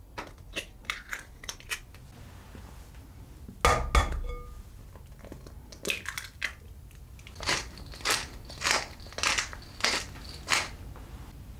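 An egg knocked once against the rim of a glass bowl with a short ring, and eggshell crackling as it is pulled open. Near the end, a pepper mill is ground in about six twists.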